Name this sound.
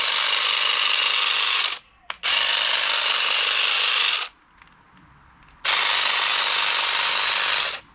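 shrub shear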